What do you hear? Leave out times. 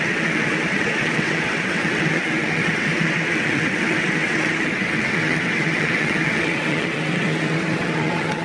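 Diamond DA42 Twin Star's twin engines and propellers running in steady cruise, an even, unchanging drone as heard inside the cockpit.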